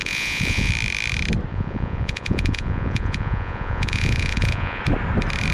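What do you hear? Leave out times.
Fishing reel buzzing as a hooked fish pulls line off against the drag: three runs of a steady high buzz, with a few single clicks between the first two, over a steady low rumble.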